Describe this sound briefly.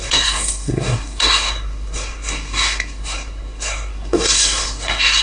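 Wok spatula scraping and clinking against a carbon steel griddle in irregular strokes.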